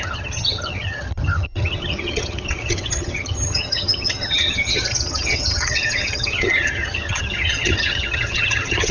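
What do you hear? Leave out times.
Several songbirds chirping and trilling, call after call, over a faint steady hum. Scattered sharp clicks come from a gray squirrel cracking bird seed at the feeder.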